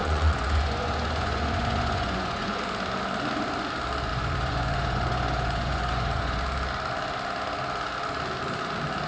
inside the museum - exhibition nam june paik award 2010.
installation of 3 16 mm movie projectors by artist Rosa Barba
soundmap d - social ambiences, art spaces and topographic field recordings
Düsseldorf, Germany